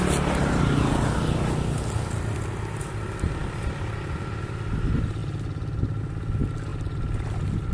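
A motor vehicle passes close by right at the start, its engine sound falling in pitch as it goes away. A steady low rumble of road traffic follows.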